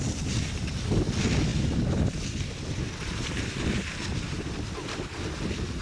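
Wind buffeting the camera's microphone during a fast ski descent, with the hiss and scrape of skis on packed, groomed snow swelling and easing through the turns.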